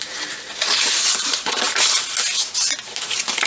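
Paper handling on a handmade junk journal: pages and a fold-out insert rustling as they are turned and unfolded, with a scatter of small clicks and taps.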